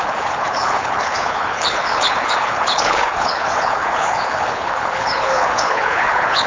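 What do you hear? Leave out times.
Songbirds chirping over a steady background rush.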